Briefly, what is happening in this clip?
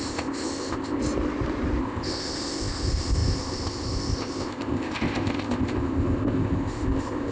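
Crinkling and rustling of a foil takeaway container, its plastic lid and a paper carry bag as they are handled, in three long stretches with short crackles, over a steady low rumble.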